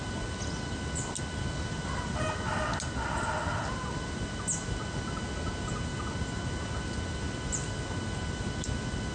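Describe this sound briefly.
Leatherman Wave Plus multitool clicking as it is handled and its tools folded: four sharp metal clicks spread out.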